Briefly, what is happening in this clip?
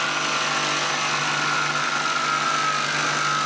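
DeWalt DCS334 20-volt XR cordless jigsaw cutting through a board.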